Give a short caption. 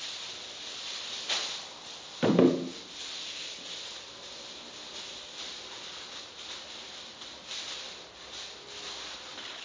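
Aluminium foil rustling and crinkling as it is unrolled and pressed around the edges of a metal baking tray. A few knocks cut through.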